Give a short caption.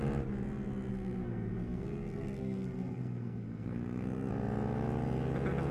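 Yamaha R15's single-cylinder four-stroke engine running hard at high revs on the move, heard from on board.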